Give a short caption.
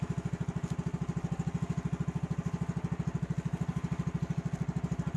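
Small boat's engine running steadily under way, a loud, fast-pulsing low drone.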